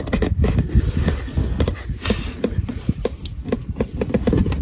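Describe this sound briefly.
Motor oil poured in a thin stream from a plastic quart bottle into a UTV engine's oil filler, with scattered small clicks and scrapes from handling the bottle over a low rumble.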